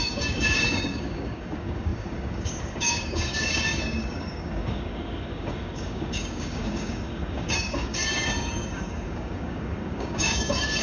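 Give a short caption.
Humsafar Express LHB passenger coaches rolling past.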